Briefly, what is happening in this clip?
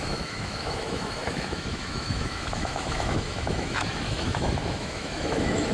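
Ride noise picked up by a handlebar-mounted camera on a fat bike rolling down a snowy trail: the rumble of the tyres over packed snow and wind buffeting the microphone, with scattered knocks and rattles from the bike over bumps.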